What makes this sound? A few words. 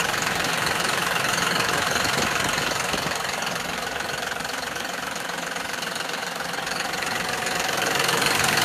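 tractor engine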